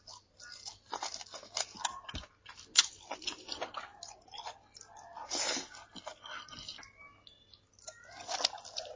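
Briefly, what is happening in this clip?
Close-miked chewing and mouth sounds of a person eating rice with their fingers, with many short, irregular smacks and clicks separated by pauses.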